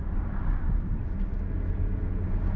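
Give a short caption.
Car driving along a street, heard from inside the cabin: a steady low rumble of engine and tyre noise.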